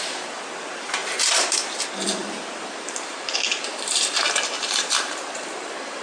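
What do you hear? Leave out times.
Wet squelches and sharp little clicks of hands pulling the roe and innards out of a gutted sea bream on a wooden cutting board, in short scattered bursts.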